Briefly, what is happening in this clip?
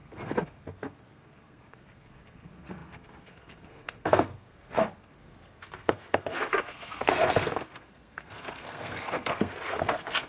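Paper booklets and leaflets rustling and sliding as they are handled inside a cardboard box, in irregular bursts with quiet gaps between them. A few short knocks against the cardboard come through.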